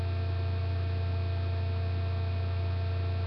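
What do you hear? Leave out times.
Steady, unchanging low electrical hum with a few faint higher steady tones over a faint hiss, typical of a webcam's built-in microphone picking up its own circuit noise; no rainfall stands out from it.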